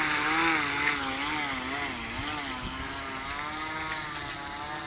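Propeller and motor of a 46-size electric RC flying wing, an E-flite Power 46 brushless motor, running on the ground as a steady buzzing whine. The pitch wobbles up and down with throttle blips for about three seconds, then holds steadier.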